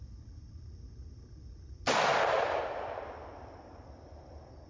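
A single gunshot about two seconds in, loud and then fading out over a second and a half. It is a follow-up shot to finish a wounded hog lying on the ground.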